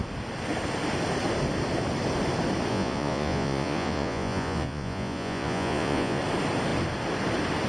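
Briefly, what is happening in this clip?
Sea surf breaking on rocks and a pebbly beach: a continuous rush that swells and ebbs as each wave comes in, with wind blowing across the microphone.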